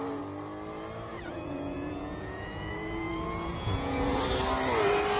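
Cars accelerating at full throttle in a street roll race. The engine pitch climbs and drops sharply at each upshift, about one and a half seconds in, around four seconds and again near five seconds, heard from inside one of the cars.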